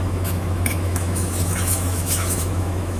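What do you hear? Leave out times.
Steel spoon stirring flour and water into a paste in a small stainless-steel bowl, clinking and scraping against the bowl.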